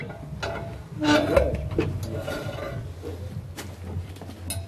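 Scattered knocks and clinks of objects being handled and carried, with a louder clatter about a second in.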